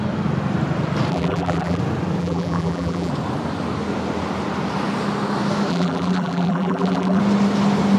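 Steady road traffic noise with a constant low hum, getting slightly louder near the end.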